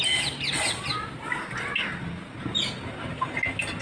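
A steel spoon clinks sharply against an aluminium pressure cooker as cooking oil is added, twice: at the start and again about two seconds in. Short high chirps sound in the background.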